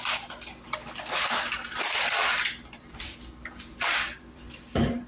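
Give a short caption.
Household handling noises in a kitchen: bursts of rustling and clattering as things are moved around.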